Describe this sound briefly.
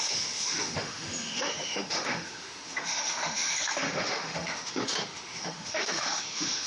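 Automated floor-spring assembly line machinery running: irregular clicks, knocks and clatter from the stations and fixtures over a steady machine hum.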